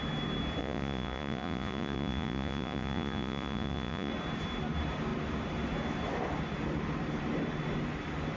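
Hokuhoku Line train running at speed, heard inside the leading car: a steady low rumble of wheels and running gear with a thin, steady high tone over it.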